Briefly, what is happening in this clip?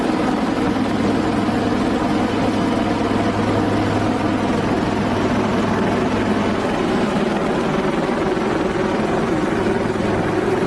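HAL Dhruv twin-turboshaft helicopter hovering close overhead: steady, loud rotor and engine noise with a thin high whine that does not change.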